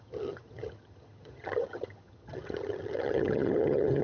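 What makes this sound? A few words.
water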